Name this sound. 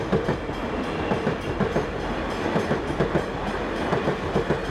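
electric train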